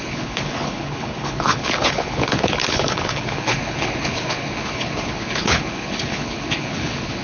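Packaging being handled: light crinkling and rustling with a cluster of small clicks about one and a half to three seconds in, and a single sharp knock about five and a half seconds in.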